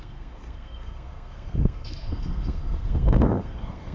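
Street traffic: vehicle engines running close by, with a brief surge about two seconds in and a louder one near the end.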